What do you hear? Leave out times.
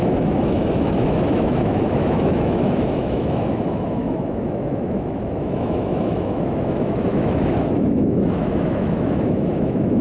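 Wind buffeting a GoPro's microphone: a loud, steady low rumble that swells and eases, with no clear tones.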